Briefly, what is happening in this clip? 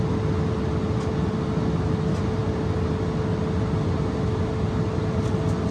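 Steady cabin noise of an Embraer ERJ-170 airliner in flight: the rush of air and the drone of its GE CF34-8E turbofans. A constant mid-pitched hum runs through it.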